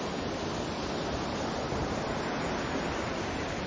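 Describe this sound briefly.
Baltic Sea surf: a steady, even rush of small waves washing in, with no single wave standing out.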